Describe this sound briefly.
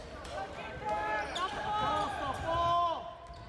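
Basketball being dribbled on a hardwood gym floor amid shouting voices of players and spectators, all echoing in a large gym.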